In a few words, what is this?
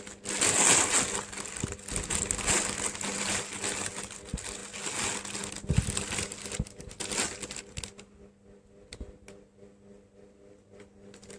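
plastic bag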